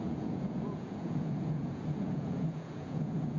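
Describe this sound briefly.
Loud, steady rushing of a flash flood: muddy floodwater pouring down a street as a torrent.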